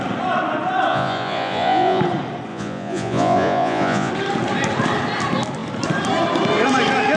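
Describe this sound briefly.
A basketball bouncing on a gym floor, with scattered thuds, under overlapping shouts and chatter from players and spectators in the echoing gym.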